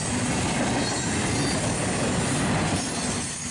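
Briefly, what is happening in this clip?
Double-stack intermodal container well cars of a freight train rolling past close by: a loud, steady noise of steel wheels on rail that holds without a break.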